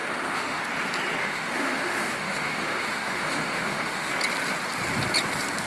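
Steady wind hiss on the microphone outdoors. A few faint clicks come near the end as the nearest bicycle rolls close on the gravel.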